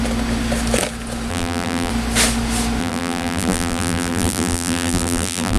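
Cardboard model-kit box being handled and put down, with a single sharp knock about half a second in and faint rustles of cardboard afterwards, over a steady low hum.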